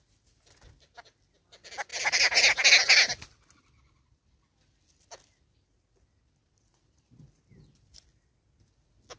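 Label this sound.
bird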